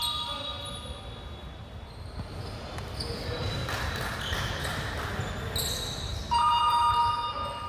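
Sneaker squeaks on a hardwood gym floor during a basketball game: one sharp squeak right at the start and another about six seconds in, each under a second long.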